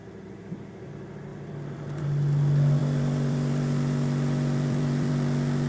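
Subwoofer driven by an Audiopipe APSM-1500 amplifier playing a steady 49 Hz test tone, the vehicle's peak frequency. It swells in as the amp is brought up and is held loud and steady from about two and a half seconds in, at roughly 1,100 watts into a load near 1 ohm during a clamp test.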